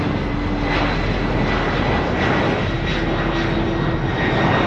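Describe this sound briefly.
Lockheed C-5 Galaxy's four turbofan engines at takeoff power as the aircraft climbs out after lift-off: a steady, dense jet engine noise.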